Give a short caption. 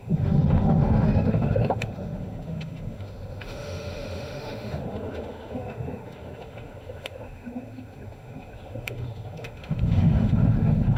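Scuba breathing heard underwater through a regulator.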